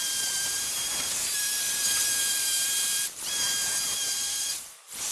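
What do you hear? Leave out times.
Ryobi 40V Expandit battery string trimmer running, its line cutting a bed edge through grass and soil.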